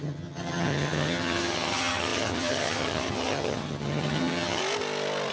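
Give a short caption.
Rock bouncer buggy engines revving hard in repeated up-and-down bursts as the buggies climb, tip and roll on a steep rocky hill. The sound drops out briefly a couple of times.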